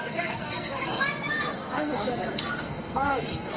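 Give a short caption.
Scattered shouts and calls of players and spectators at a youth football match, with no clear words.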